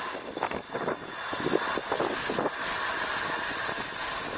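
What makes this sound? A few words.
freight train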